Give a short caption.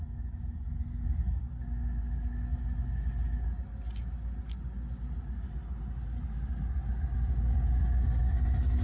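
A lone CSX diesel locomotive running light.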